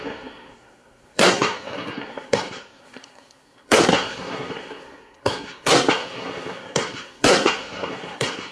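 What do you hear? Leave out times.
A 100-shot, 30 mm Klasek 'Fireworks show 100' firework cake firing shot after shot.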